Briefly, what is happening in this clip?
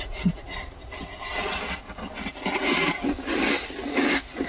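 Soft scratchy rubbing and rustling, close to the microphone.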